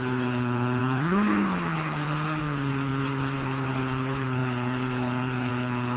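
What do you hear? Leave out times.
Two-stroke chainsaw running at high throttle under load, ripping a log lengthwise in a homemade chainsaw-mill frame.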